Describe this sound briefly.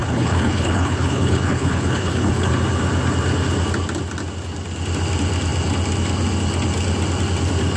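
M816 wrecker's six-cylinder diesel engine running steadily while the rear drag winch reels 3/4-inch steel cable onto its drum through the level wind.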